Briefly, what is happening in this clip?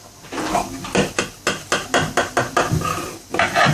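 Kitchen knife cutting through tiramisu, its blade clicking and scraping against the bottom of a white ceramic baking dish.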